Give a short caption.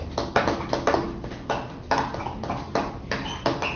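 Metal spoon clinking and scraping against a glass bowl while stirring thick slime mixture of glue and shaving foam.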